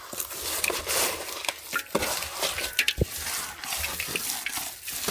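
Mashed banana being mixed into wheat flour in a large aluminium vessel with a wooden spatula and hands: wet stirring and scraping, with irregular small clicks and a couple of dull thumps.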